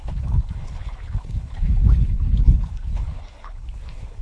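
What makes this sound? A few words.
wind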